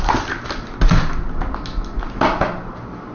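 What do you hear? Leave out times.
Foil trading-card packs crinkling and crackling as they are handled and torn open, with a string of small irregular clicks and rustles.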